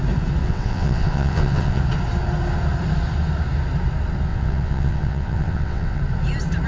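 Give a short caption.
Steady low road and engine rumble inside a car's cabin at freeway speed.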